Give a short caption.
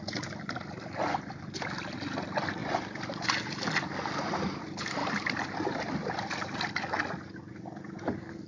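Water lapping and splashing against a small wooden outrigger boat, with scattered knocks on the hull and a steady low hum underneath.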